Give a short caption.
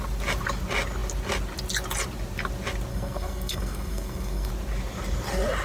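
A person chewing a burger close to the microphone, with scattered wet mouth clicks and smacks, over a steady low hum.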